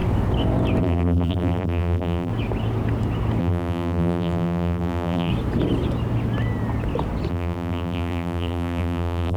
In a small fishing port, Next to the pier, The sound of the tide, Birds singing
Zoom H2n MS +XY